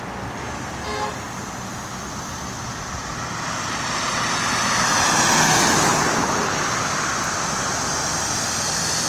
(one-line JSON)
{"title": "University, Windsor, ON, Canada - Street sounds", "date": "2015-12-06 21:43:00", "description": "Street sounds off KCF", "latitude": "42.31", "longitude": "-83.06", "altitude": "185", "timezone": "America/Toronto"}